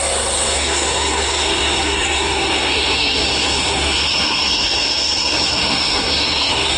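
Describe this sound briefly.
Flex FX3331 24V cordless gear-driven orbital polisher running against car paint.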